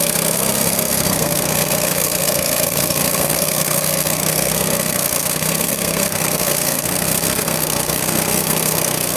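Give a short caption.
Small gasoline engine of a wakeboard winch running under load as it tows a rider across the water, its pitch wavering up and down.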